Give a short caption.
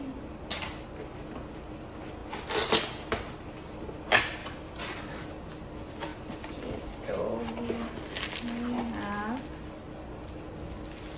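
Scissors cutting the packing tape on a cardboard box: irregular clicks and snips.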